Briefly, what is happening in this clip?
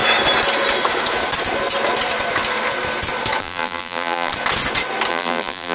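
Irregular metallic clanks and clinks of hand tools and steel parts being worked under a car's front suspension.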